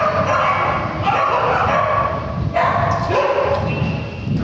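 A dog barking and yipping in repeated high-pitched strings, several bouts of about a second each.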